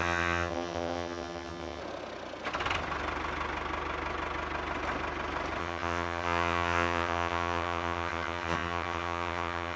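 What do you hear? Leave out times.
Steady chugging engine sound of a tractor running at idle.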